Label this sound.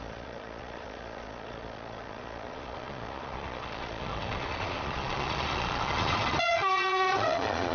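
train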